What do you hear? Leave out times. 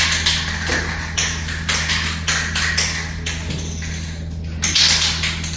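Aerosol can of frosted-glass spray paint hissing as it is sprayed onto door window glass in a series of short bursts.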